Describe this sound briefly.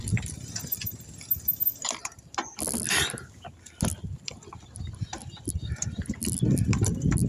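Bicycle being ridden over rough ground: rattling and clicking from the bike's frame and drivetrain over a low rumble.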